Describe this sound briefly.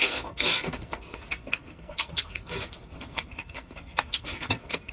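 A person eating in close-up: biting grilled seafood off a skewer and chewing it.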